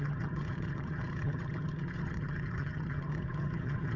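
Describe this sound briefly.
2019 Can-Am Maverick Trail 800 side-by-side's Rotax V-twin engine running steadily under way.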